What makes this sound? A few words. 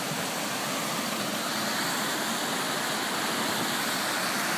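stream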